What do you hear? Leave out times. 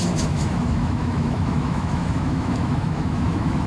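A loud, steady low outdoor rumble.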